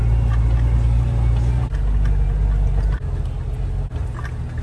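Vehicle engine and tyres heard from inside the cab while driving slowly along a rough dirt woods track: a steady low rumble that eases a little just past halfway, with scattered small knocks and rattles from the bumpy ground.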